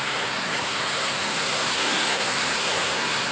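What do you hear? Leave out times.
Heavy rain falling steadily, an even hiss.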